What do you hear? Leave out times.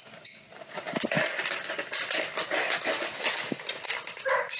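Young puppies playing, giving short high yips and little barks, over a steady clatter of claws and toys on a tile floor.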